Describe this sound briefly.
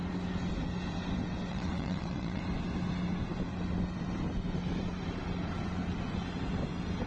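Kubota DC-70 Plus combine harvester's diesel engine and threshing machinery running steadily while harvesting rice, a constant hum over a dense mechanical rumble.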